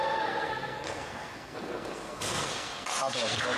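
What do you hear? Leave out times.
Basketball game in a large echoing hall: a ball bouncing and thudding on a wooden court again and again, with players' voices shouting over it.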